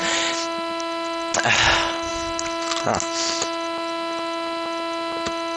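Crisps being crunched close to a headset microphone: two short bursts about a second and a half apart. A steady electrical hum runs underneath.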